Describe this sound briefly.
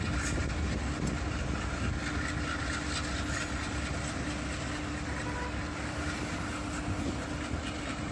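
C26-7MP diesel locomotives towing an SD80ACe locomotive slowly past.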